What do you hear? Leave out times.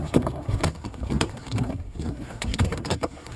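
A freshly landed gummy shark thrashing in the bottom of a small plastic boat.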